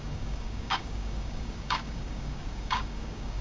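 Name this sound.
clock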